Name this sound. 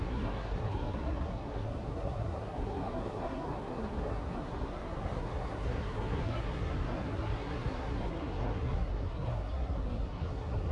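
ocean waves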